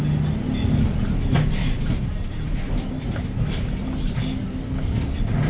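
Cabin sound of a 2021 Hyundai Green City city bus under way: its C6GB G240 compressed-natural-gas engine running with a low drone that shifts in pitch now and then. A few short knocks and rattles come from the bus body.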